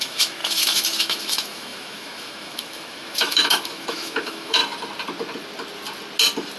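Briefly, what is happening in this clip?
Scattered light metallic clinks and knocks of metal tools and parts being handled, over a faint steady hum.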